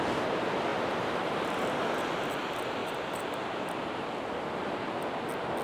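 Sea surf on a pebble beach: a steady rush of waves, with a few faint light clicks through the middle.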